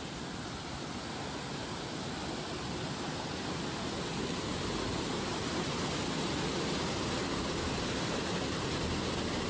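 A steady rushing noise with no distinct knocks or tones, slowly growing louder.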